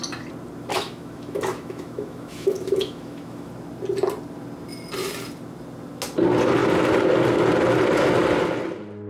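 Ingredients such as frozen banana pieces and blueberries drop into a plastic blender jar with a series of short knocks. Then a Vitamix TurboBlend VS blender motor runs loudly for about two and a half seconds, starting about six seconds in and winding down near the end.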